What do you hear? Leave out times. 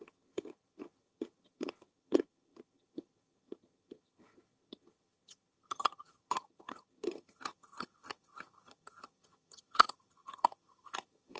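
Crunching and chewing as pieces of a red clay saucer are bitten off and chewed.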